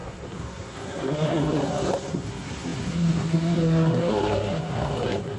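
Toyota Land Cruiser 70-series' 1VD-FTV V8 turbo diesel pulling under load while the truck drives through water, with the splash of spray. The engine note is fairly steady and gets louder about half a second in.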